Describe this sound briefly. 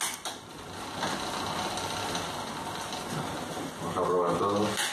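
SRAM Eagle 1x12 mountain-bike drivetrain turned by hand: the chain runs over the 12-speed cassette, with repeated sharp clicks as the shifter and rear derailleur step it across the cogs. This is a gear test after assembly, and the shifts are going through cleanly.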